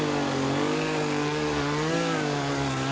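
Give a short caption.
Chainsaw cutting into a tamarind log.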